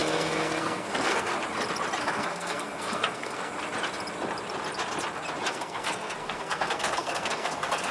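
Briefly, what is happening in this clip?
GAZ-63 truck's inline-six side-valve petrol engine running steadily while the truck drives, under a constant clatter and rattle of the cab and body.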